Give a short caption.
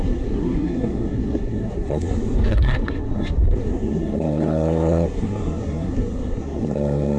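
Yamaha two-stroke motorcycle engine running under the rider, engine speed rising and falling through the gears.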